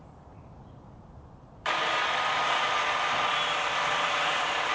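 A handheld power tool switches on about two seconds in and runs steadily with a whine, stripping paint off a steel post down to bare metal.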